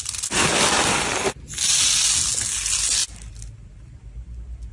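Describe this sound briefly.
Plastic zip-lock bag crinkling while small foam beads rustle and pour into a plastic tub, in several bursts of hissy rustling with short pauses between them.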